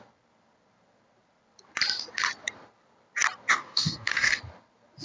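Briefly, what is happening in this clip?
Suit fabric being smoothed and folded by hand on a floor: a string of short rustles and light taps.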